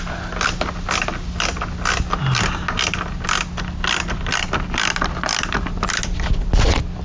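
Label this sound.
ratchet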